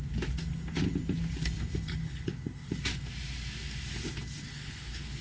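Footsteps and handling knocks going down carpeted stairs and along a hallway, irregular soft thumps and clicks over a steady low hum.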